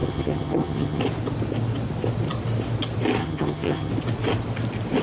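Chewing crunchy Terra sweet potato chips: faint, irregular crunches, the loudest a little past three seconds in.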